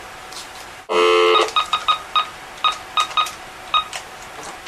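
A telephone's steady tone for about half a second, then about ten quick keypad beeps in an uneven rhythm as a phone number is dialled.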